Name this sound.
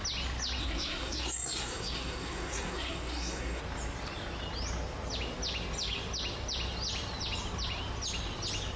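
bird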